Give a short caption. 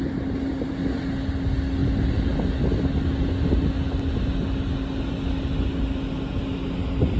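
Wind buffeting the microphone on the deck of a moving ferry, over the ship's steady engine drone.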